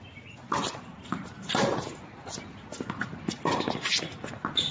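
Tennis ball being struck by racket strings and bouncing on a hard court, heard as a string of sharp hits through the rally. The loudest hit comes a little under two seconds in. Shoe scuffs and steps on the court lie between the hits.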